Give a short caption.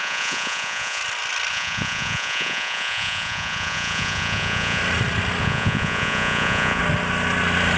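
Engine of a tracked Argo amphibious ATV running steadily as it drives through deep snow.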